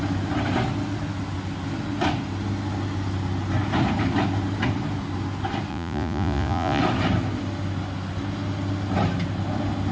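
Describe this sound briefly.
Komatsu PC210LC crawler excavator's diesel engine running steadily while it digs a rocky hillside, with frequent sharp knocks and clanks from the working bucket and boom.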